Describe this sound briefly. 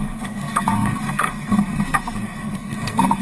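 A fishing boat's engine running with a steady low hum, under water washing against the hull, with scattered light knocks and clicks.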